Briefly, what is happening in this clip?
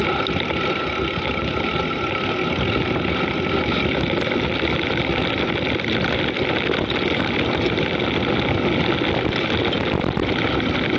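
Mountain bike descending a loose, stony dirt road at speed: wind rushing over the microphone with the tyres rolling and rattling over gravel, a steady dense rush broken by scattered sharp clicks and knocks.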